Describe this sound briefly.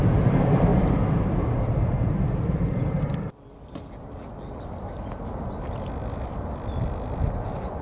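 Jet airliner engine noise after take-off, fading away.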